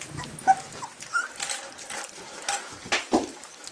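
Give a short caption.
A litter of newborn puppies squeaking and whimpering in short high cries, with scattered rustling and clicks as they are handled.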